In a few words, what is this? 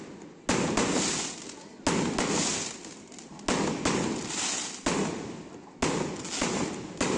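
firecrackers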